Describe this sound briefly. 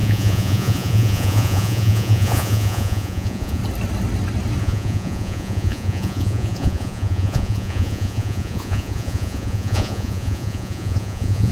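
Outboard boat motor idling with a steady low hum.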